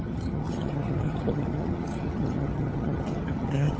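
Steady low hum and rushing noise inside a parked car, with a few faint light clicks over it.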